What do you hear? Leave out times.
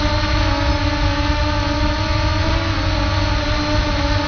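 Ehang Ghost quadcopter's electric motors and propellers whirring steadily as it lifts off and climbs, heard close up from the camera carried on the drone. The pitch wavers a little as the throttle changes.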